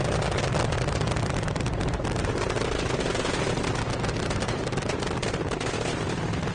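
Rocket engines during ascent: a steady, deep roar full of dense crackling, easing off a little near the end.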